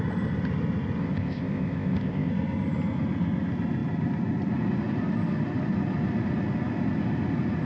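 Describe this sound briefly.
A Traxxas TRX-4 1/10-scale RC crawler's stock brushed electric motor and gearbox whining steadily as it crawls slowly over debris, over a dense low rumble.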